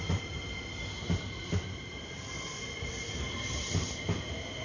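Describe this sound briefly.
JR West limited express electric train moving along the platform as it gathers speed: its motors whine, rising steadily in pitch, while the wheels knock over rail joints in repeated pairs.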